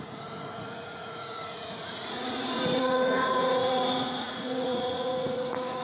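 Homemade electric RC airplane's Turnigy brushless outrunner motor and propeller whining in flight. The steady tone swells to its loudest about three seconds in as the plane passes, then holds a little quieter; a few sharp clicks come near the end.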